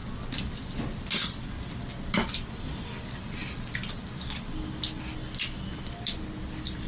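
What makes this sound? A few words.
cutlery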